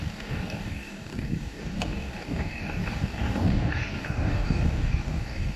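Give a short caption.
Mountain bike riding down dirt singletrack, heard from the rider's own bike: a steady rumble of tyres and wind on the microphone, with occasional sharp clicks and knocks over bumps.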